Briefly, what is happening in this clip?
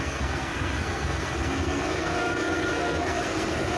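Small open motorboat's engine running steadily under way, with water rushing along the hull.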